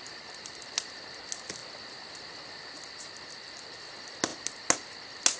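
Crackling fire: sharp single pops at irregular intervals, several close together near the end, over a steady hiss with a faint high whine.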